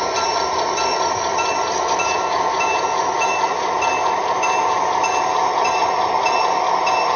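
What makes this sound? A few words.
model train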